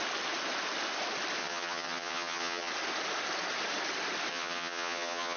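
Small forest stream rushing over rocks in shallow cascades: a steady rush of water.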